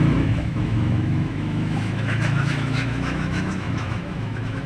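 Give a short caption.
Dogs panting and scuffling as a husky jumps off a fabric-covered sofa.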